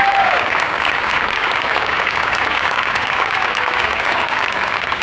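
Crowd of spectators applauding: a dense, steady run of hand claps.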